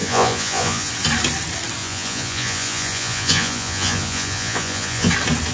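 A perforated metal spatula stirring and scraping a thick spice paste in a black iron karahi, over a steady sizzle of the masala frying in oil. A few sharper scrapes come through along the way. The paste is being fried down (koshano) until the oil separates and rises to the top.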